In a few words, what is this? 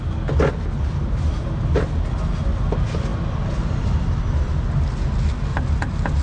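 cleaver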